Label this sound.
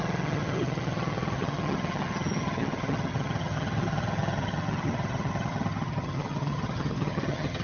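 go-kart engine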